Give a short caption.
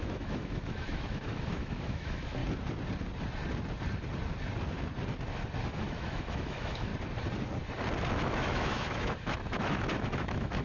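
Wind buffeting the microphone and the running noise of a passenger train's coaches at speed, heard from an open train window.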